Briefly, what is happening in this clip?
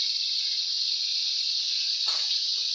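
Turmeric-coated potato pieces frying in hot mustard oil in a steel kadai: a loud, steady sizzling hiss.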